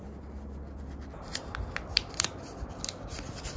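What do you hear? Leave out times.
Blue painter's tape being pulled, torn and crinkled as it is wrapped around the metal end of a wooden knife handle.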